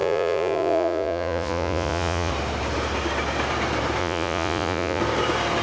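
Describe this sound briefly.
Coaster commuter train's F59PHI diesel locomotive sounding its Nathan K5LA chime horn as it approaches.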